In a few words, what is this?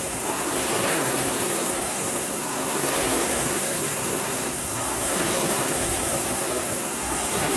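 rowing machine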